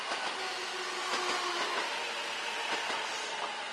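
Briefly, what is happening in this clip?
Train passing close by: it builds up on approach.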